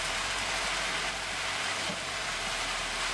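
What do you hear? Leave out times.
Motor-driven fan blower running steadily, blowing walnut kernels from the hopper up a pipe into the crusher; an even hiss with a steady whine over it.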